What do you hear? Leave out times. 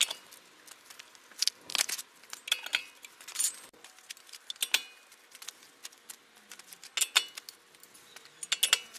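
Scattered metal clicks and clanks of a four-way cross lug wrench working the lug nuts of a Toyota Fortuner's front wheel as the nuts are cracked loose.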